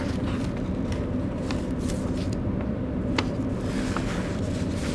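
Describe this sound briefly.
A folded paper letter being unfolded by hand: crisp rustles, crackles and small snaps of the paper as its folds are opened and flattened.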